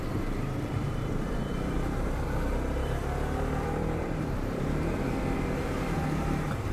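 Motorcycle engine running on the road, its pitch rising and falling as the speed changes, over steady road noise.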